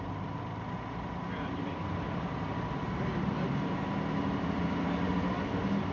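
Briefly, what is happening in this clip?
A 1980s Melbourne MK II bus's diesel engine running steadily.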